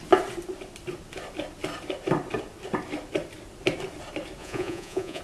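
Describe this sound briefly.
Dried-out wooden spinning-wheel rim being worked apart by hand at an old re-glued, doweled joint.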